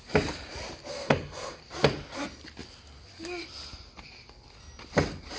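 Four sharp knocks: three about a second apart in the first half, and one more near the end.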